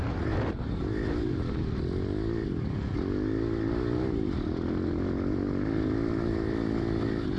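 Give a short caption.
Single-cylinder pit bike engine heard from on the bike while it is raced, its revs rising and falling continuously as the throttle is opened and rolled off.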